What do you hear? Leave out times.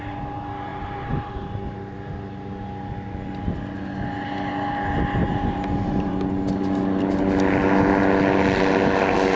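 Interceptor weight-shift trike ultralight's propeller engine flying past low.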